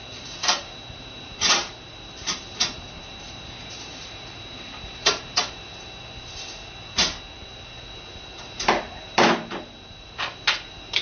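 Scattered short clicks and knocks of seasoning a steak by hand: a seasoning shaker worked over the meat and the steak handled on a stainless steel tray with a wire rack, at irregular intervals, with the loudest knocks a little under nine and a half seconds in.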